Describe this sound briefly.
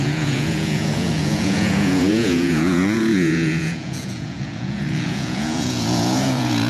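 Enduro motorcycles ridden hard on a special test, engines revving up and dropping back again and again as the riders shift and brake. The sound swells and fades several times as bikes come past.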